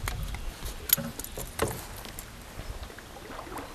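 Scattered light knocks and clicks of paddling a loaded canoe, the sharpest about a second in and again near the middle, over a low rumble of wind on the microphone.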